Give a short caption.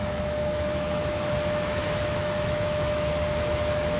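SHACMAN snow-removal truck running steadily with its snow-clearing equipment working.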